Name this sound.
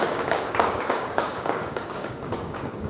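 applause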